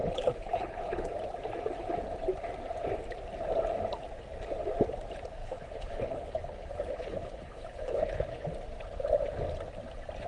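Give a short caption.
Muffled water sloshing and gurgling heard underwater through a waterproof camera.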